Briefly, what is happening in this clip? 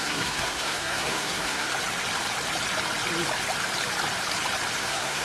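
Steady, unbroken rushing hiss of water.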